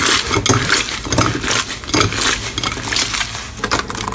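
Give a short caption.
Hands kneading and squeezing slime, a dense sticky crackling and popping full of small clicks.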